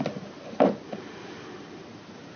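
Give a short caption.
A woman's soft, partly whispered speech.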